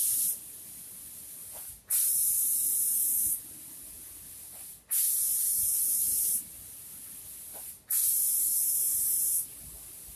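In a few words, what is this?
spray gun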